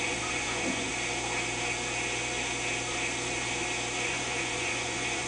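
Steady low electrical hum from a powered-up Admiral 24C16 vintage tube television. The set's sound channel is not working, so no programme audio is heard.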